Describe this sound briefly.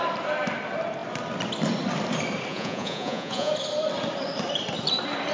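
Indoor basketball game in a large echoing hall: a basketball bouncing on the hardwood floor, sneakers squeaking, and players and spectators calling out.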